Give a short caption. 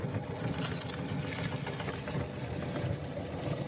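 Motor-driven meat grinder running steadily as it grinds crisp snack chips to crumbs.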